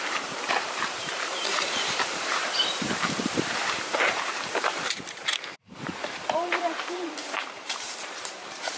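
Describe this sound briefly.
Footsteps crunching on a dirt and gravel path.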